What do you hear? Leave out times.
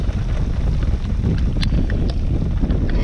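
Wind buffeting the microphone in a loud, steady low rumble, with scattered sharp ticks of rain striking the boat-mounted camera.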